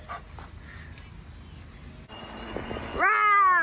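Alaskan Malamute crying on its lead: a short rising whine at the start, then a louder howl-like 'woo' near the end that rises and falls in pitch.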